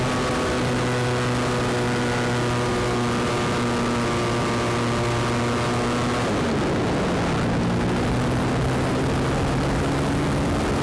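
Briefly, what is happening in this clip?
Extra 300 aerobatic plane's engine and propeller, heard on board over steady wind rush, running at high power.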